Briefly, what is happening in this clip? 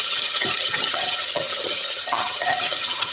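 Ginger-garlic paste sizzling in hot ghee and oil in a pressure cooker, the sizzle slowly dying down, while a wooden spatula stirs it with irregular scrapes and knocks against the pot.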